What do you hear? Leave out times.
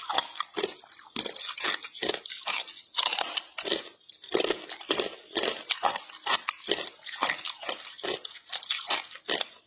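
A person biting and chewing hard ice chunks: rapid, irregular crunching and cracking.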